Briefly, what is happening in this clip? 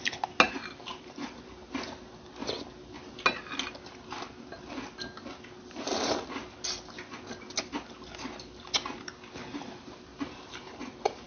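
Spoons and chopsticks clinking and scraping against ceramic bowls and plates as children eat, in scattered light clicks. A faint steady hum runs underneath.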